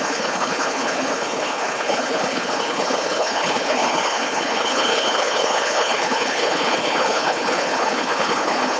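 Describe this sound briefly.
Shar-Pei puppy crunching raw chicken ribs.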